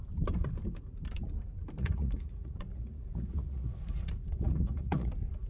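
Wind rumbling on the microphone aboard a small fishing boat, with irregular clicks and knocks of fishing gear being handled.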